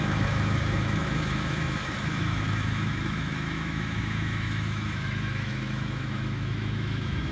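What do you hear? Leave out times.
John Deere 727 zero-turn riding mower's engine running steadily as the mower is driven over the grass.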